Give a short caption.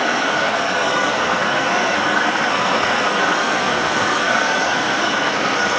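Airbus A330 airliner running during pushback.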